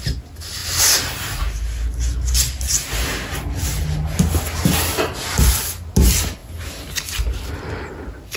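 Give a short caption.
Paper handling: glossy album photobook pages and photocards being flipped, slid and rustled by hand, in irregular swishes, with a few light knocks as things are set down on the table.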